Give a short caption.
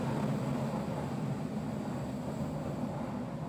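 Toei Oedo Line linear-motor subway car heard from inside while running at steady speed: a constant rumble of wheels on rail with a steady low hum from the running gear.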